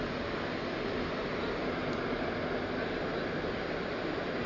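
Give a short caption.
Montreal Metro MR-73 rubber-tyred train running at steady speed through a tunnel, heard from inside the car: an even rushing noise of tyres and running gear, with a faint steady hum under it.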